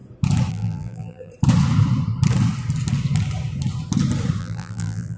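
A volleyball being struck and bouncing on the court: about four sudden thuds a second or so apart, each echoing and fading slowly in a large indoor sports hall.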